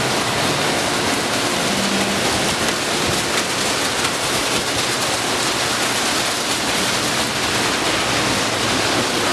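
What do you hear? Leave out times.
Automatic car wash tunnel running: a steady rush of water spraying onto a car while rotating brushes and their motors work.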